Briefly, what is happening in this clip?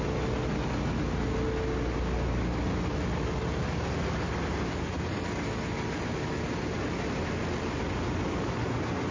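Loud, steady din of a ship's engine-room machinery running, with the generator sets and pumps going, under a constant high-pitched whine.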